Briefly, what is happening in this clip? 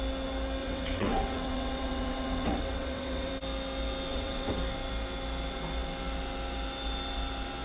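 Doosan Puma 300C CNC turning center running under power: a steady electric machine hum with several held tones. Three sharp clunks break it.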